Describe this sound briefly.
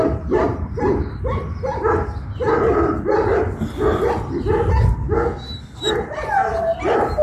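Several dogs whining and barking in short, repeated bouts, with a few sliding yelps.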